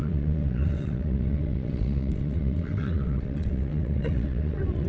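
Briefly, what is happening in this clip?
Airliner cabin noise.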